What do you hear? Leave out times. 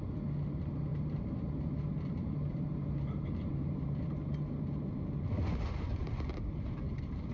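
Jet airliner cabin noise on final approach: a steady rush of engine and airflow with a steady low hum.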